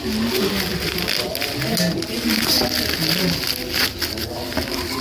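Plastic courier bag and packing tape crinkling and rustling as they are pulled open by hand, with sharp crackles and clicks now and then.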